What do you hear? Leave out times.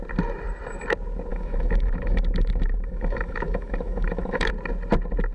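Off-road motorcycle engine running steadily at low speed over a rough, rocky trail, with frequent sharp knocks and clatter as the bike jolts over rocks.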